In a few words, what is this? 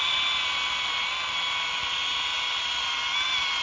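chainsaw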